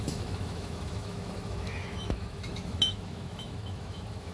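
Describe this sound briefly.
Hand file rasping across the edge of a steel axe head in quick back-and-forth strokes, sharpening it.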